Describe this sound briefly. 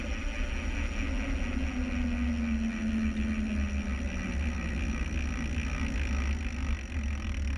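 Wind rushing over the microphone of a camera on a mountain bike descending a road at speed, a steady heavy rumble with tyre noise.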